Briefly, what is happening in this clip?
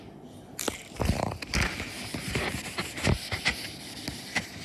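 Close handling noise.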